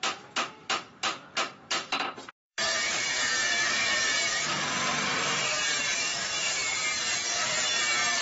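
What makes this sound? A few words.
hammer and grinder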